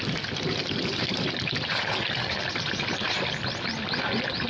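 Nishasta halwa mixture bubbling in hot oil in an iron karahi, a steady bubbling full of small irregular pops, with a wooden spatula stirring through it.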